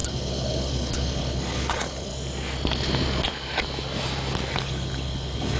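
Handling noise as the camera is moved about: several sharp clicks and knocks, loudest about three seconds in, over a steady high whine and low hum.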